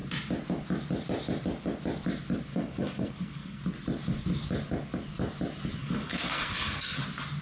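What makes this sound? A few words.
puppy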